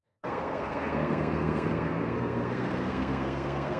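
Busy city street traffic: a steady mix of engine hum and road noise that starts abruptly about half a second in.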